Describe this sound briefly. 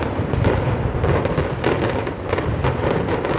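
Explosive demolition charges firing in sequence through a high-rise hotel tower during its implosion: a long string of sharp cracks in quick succession over a low rumble.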